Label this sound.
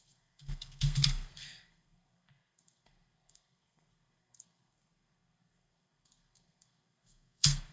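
clicks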